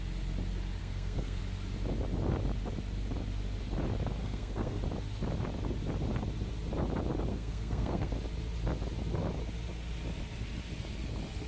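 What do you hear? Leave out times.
Steady engine rumble and road noise heard from inside a moving vehicle.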